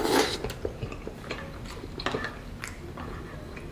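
A person slurping ramen noodles, one loud slurp right at the start, then chewing, with a few light clicks of chopsticks and a metal spoon against a ceramic bowl.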